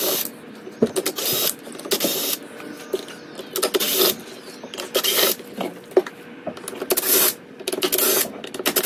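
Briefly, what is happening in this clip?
Hands opening an aluminium brushless motor controller case with a screwdriver: irregular short scrapes and clicks as the small end-plate screws are backed out and the metal case is handled.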